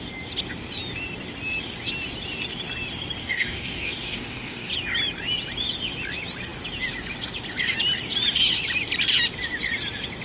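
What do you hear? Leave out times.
Several birds calling and singing at once, overlapping chirps, whistled glides and fast trills, over a steady low background hiss.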